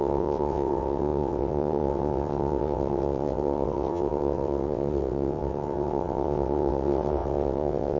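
Snowstorm wind ambience: a steady, low, muffled rushing noise without gusts or breaks.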